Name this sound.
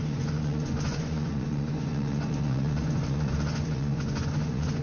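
bus engine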